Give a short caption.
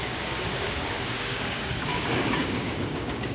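Diesel engine of a SANY long-reach demolition excavator running steadily.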